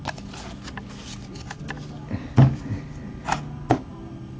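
Baseball trading cards handled on a tabletop: light clicks and ticks as cards are flicked through and dealt, then a knock about two and a half seconds in and two sharper taps a second or so later as cards are set down on the table mat.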